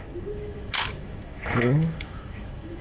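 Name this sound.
camera shutter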